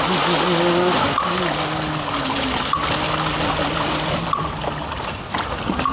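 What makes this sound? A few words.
chanting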